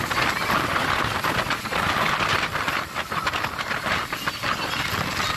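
Motorboat running at speed: a steady, rough rush of engine, wind and spray, broken by irregular knocks as the hull slaps the waves.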